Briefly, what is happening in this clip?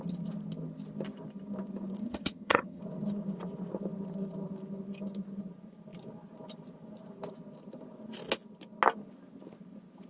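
Hard plastic clicking, snapping and scraping as the Panasonic RC-70 clock radio's plastic casing is prised apart with a screwdriver and its parts handled.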